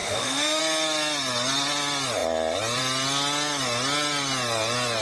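Small top-handle chainsaw cutting through a tree trunk, running at high speed. Its pitch sags several times as the chain bites into the wood, dropping furthest about two and a half seconds in before recovering.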